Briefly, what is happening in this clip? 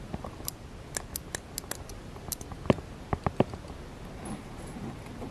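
Szco Scorpion steel handcuffs handled in the fingers.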